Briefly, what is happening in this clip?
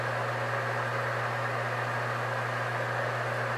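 Metal lathe running with a steady hum as the model steam-engine flywheel is machined.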